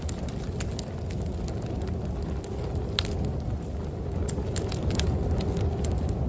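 Ambient snowstorm and fireplace sound: a steady low rumble of storm wind with many scattered sharp crackles and pops from a burning fire.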